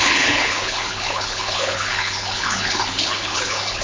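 Floodwater splashing and trickling lightly in a flooded room, in small irregular splashes, over a low steady hum.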